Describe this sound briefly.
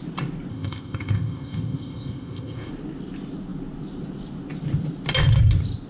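Small birds chirping over and over in the background, with faint clicks of carburettor parts being handled and fitted by hand.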